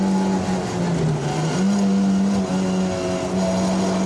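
Rally car's engine pulling hard at high revs, heard from inside the cockpit. The revs drop for a moment about a second in, climb back just before two seconds, and then hold steady.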